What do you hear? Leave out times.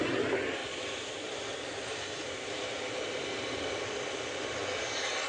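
Gas torch flame with a steady hiss, heating a rusted, seized exhaust-flange bolt to burn it out.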